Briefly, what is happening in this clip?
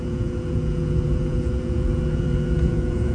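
Cabin noise of a Boeing 737 taxiing.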